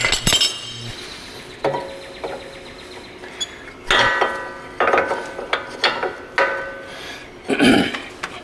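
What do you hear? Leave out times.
Steel-backed brake pads and the caliper's metal hardware on a Porsche 911 rear brake caliper clinking and scraping by hand as the old pads are pulled out and the new pads slid in. The sound is a string of sharp metallic clinks, some ringing briefly.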